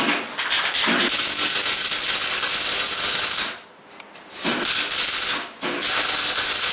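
Angle grinder grinding the sheet-steel body of a wood-burning stove, a harsh rasping in three runs: a long one, then two shorter ones after breaks about three and a half and five and a half seconds in.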